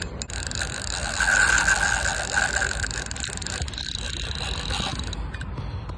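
Penn Slammer spinning reel being cranked, its gears and rotor whirring steadily as line winds onto the spool, until it stops about five seconds in.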